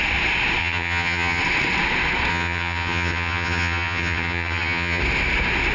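Go-kart driving on an indoor track, heard from a camera mounted on the kart: a steady rushing noise of engine, tyres and wind on the microphone, with low buffeting rumbles near the start and again in the last second or so.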